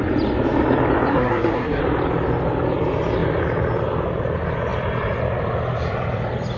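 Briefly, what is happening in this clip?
Boeing AH-64E Apache Guardian attack helicopter flying past, its rotor and twin turboshaft engines making a steady low beat that slowly fades as it moves away.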